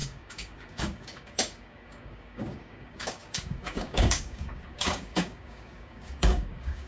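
Scattered clicks and knocks of kitchen items being handled and put away during tidying, with two louder thumps about four and six seconds in.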